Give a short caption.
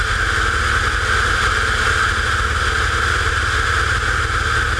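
A small quadcopter drone's electric motors and propellers in steady flight: a constant high whine over a low hum.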